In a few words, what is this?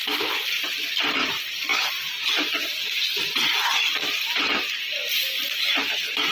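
stirring pan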